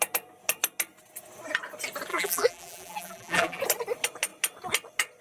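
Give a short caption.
Ratchet wrench clicking in several quick, even runs, with a few short metal scrapes between them, as nuts are worked loose on a tractor's rear axle and brake drum.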